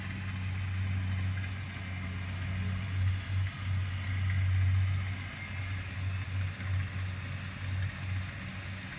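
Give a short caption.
Rice combine harvester running as it cuts standing rice: a steady low engine drone that swells and eases in level as the machine works along the crop.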